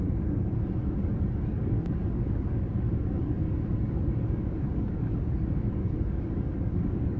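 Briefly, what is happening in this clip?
Steady low rumble of a stationary car's running engine, heard from inside the cabin, with a few faint clicks from hands handling a food wrapper.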